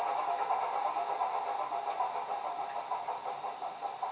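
Diesel engine sound from a DCC sound decoder in a Heljan OO gauge Class 27 model locomotive, playing through the model's small loudspeaker. The engine runs steadily and slowly fades.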